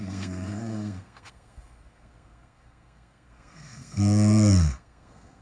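Snoring: two snores about three seconds apart, the second shorter and louder, dropping in pitch as it ends.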